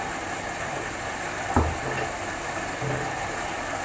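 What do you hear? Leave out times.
LG F4R3VYW3WE direct-drive front-loading washing machine tumbling laundry in water on its cold Sportswear wash: soft sloshes and short low motor hums as the drum turns in spells.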